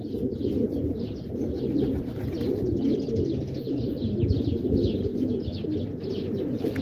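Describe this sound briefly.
A flock of domestic pigeons cooing together in a steady, overlapping murmur, with scattered short high chirps over it.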